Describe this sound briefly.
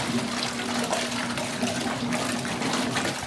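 Kuppet twin-tub portable washing machine's wash tub agitating a load of towels: water churning and swishing over a steady motor hum.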